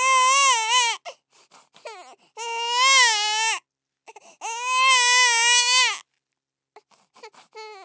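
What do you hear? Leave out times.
Baby crying.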